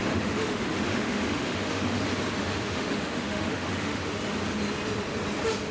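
Freight train of tank cars rolling past at speed: a steady rumble of steel wheels on rail with a few clicks as the wheels cross rail joints.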